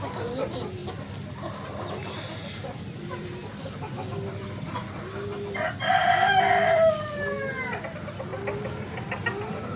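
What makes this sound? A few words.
chicken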